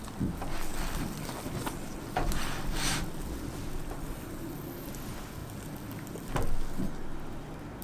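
Egg toast frying in a buttered nonstick pan: a light crackling sizzle, with a plastic spatula scraping and pressing against the pan as the omelette is folded over the bread and the stack is lifted and turned. A few louder scrapes stand out, the loudest about two-thirds of the way through.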